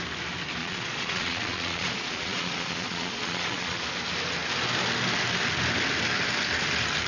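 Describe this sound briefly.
Two motorised LEGO trains with heavy wagons rolling on plastic LEGO track, one on the old wheels and one on the new plastic wheels, making a steady rolling rattle of wheels on the rails.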